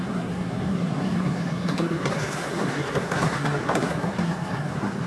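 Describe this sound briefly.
Forklift engine running steadily as the forklift drives with a loaded tote on its forks.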